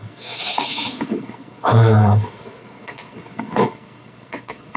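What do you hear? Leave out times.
Scattered computer mouse clicks.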